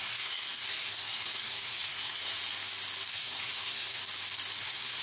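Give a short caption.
Steaks searing in a very hot frying pan: a steady sizzle dotted with small crackles and spits. The strong sizzle is the sign that the pan is hot enough for searing.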